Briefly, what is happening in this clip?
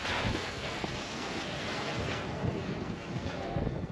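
Wind rushing over the microphone of a camera mounted outside a moving Ford Bronco, a dense steady roar with small swells. It is mixed with tyre noise from driving over slush, mud and gravel.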